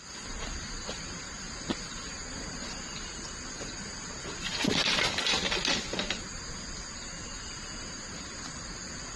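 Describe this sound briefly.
Machete chopping into a wooden stake, hitting it with sharp single strokes.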